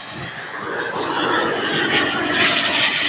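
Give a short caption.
Fast RC model aircraft making a high-speed pass.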